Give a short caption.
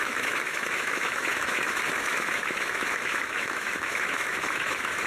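Audience applauding at a steady level, many hands clapping together.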